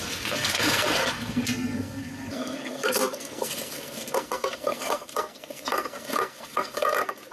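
Water splashing into a stainless steel sink for about two seconds as the boiled water is emptied from a Yamada wrought-iron wok, then the wok being scrubbed with a soapy sponge, its thin iron body knocking and clanking against the sink in quick irregular strokes.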